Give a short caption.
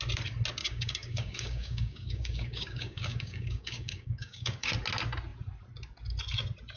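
Quick light clicks and taps of a small screwdriver working the three screws that hold down a laptop's CPU fan, mixed with handling of the fan and heatsink.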